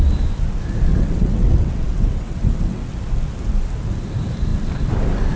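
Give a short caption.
Steady rain with thunder.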